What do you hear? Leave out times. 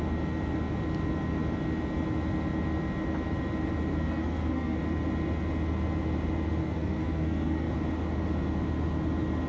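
Steady jet engine drone and rushing airflow inside the cabin of a Boeing 737-800 in flight, from its CFM56 turbofans: a constant deep rumble with several steady tones held over it.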